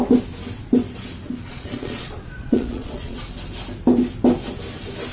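Dry-erase marker writing on a whiteboard: a series of short scratchy strokes, one with a brief squeak near the middle.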